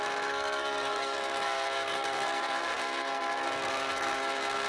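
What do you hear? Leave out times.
Honda RC213V MotoGP bike's 1000 cc V4 engine running at a steady fast idle.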